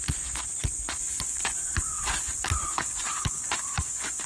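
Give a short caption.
A leather football being kicked and juggled on a dirt ground.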